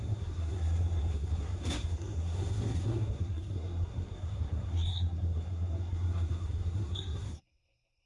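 A steady low mechanical hum with a sharp click about one and a half seconds in and a couple of short rising squeaks, cutting off abruptly near the end, after which only two faint steady high tones remain.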